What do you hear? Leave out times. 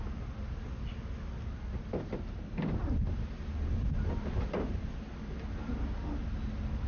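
Sharp metal clanks and knocks from trailer hitch hardware and ratchet straps being handled.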